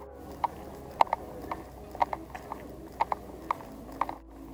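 Footsteps on pavement, a sharp click about twice a second at a walking pace.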